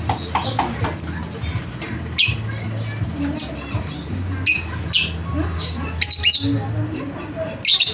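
Lovebird calling in short, sharp, high-pitched chirps and squawks, one every second or so. The loudest shrieks come from about two-thirds of the way through to the end.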